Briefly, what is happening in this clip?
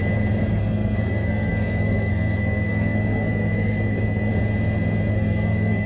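Helicopter turbine engine and rotor running steadily: a constant low drone with a steady high whine over it.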